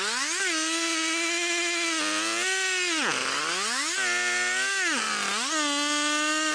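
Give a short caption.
Husqvarna two-stroke chainsaw starting up and running at high revs.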